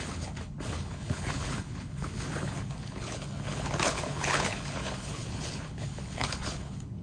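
Tissue paper rustling and crinkling as a boot is pulled out of its shoe box, with a few louder crackles.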